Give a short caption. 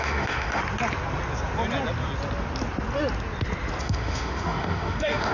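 Football being kicked and bouncing on artificial turf: several sharp thuds scattered through, between players calling out to one another across the pitch.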